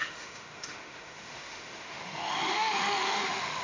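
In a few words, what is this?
engine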